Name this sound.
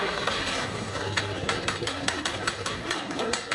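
tractor engine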